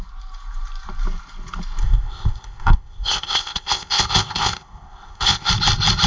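Cybergun Colt M4 airsoft electric gun (AEG) firing two full-auto bursts, a rapid even rattle of shots, the first about a second and a half long and the second longer. A single sharp click comes shortly before the first burst.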